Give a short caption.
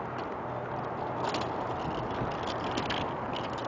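Kick scooter's small wheels rolling over concrete, a steady rough rumble broken by a few sharp clicks.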